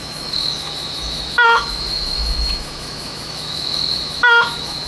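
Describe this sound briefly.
Slaty-legged crake (Rallina eurizonoides) calling.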